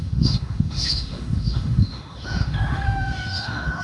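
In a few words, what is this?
sparrow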